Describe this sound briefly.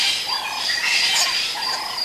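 Bushveld ambience: a steady high insect trill.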